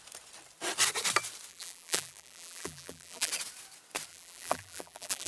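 Footsteps and handling of sticks in leaf litter on the forest floor: a string of irregular rustles and sharp snaps.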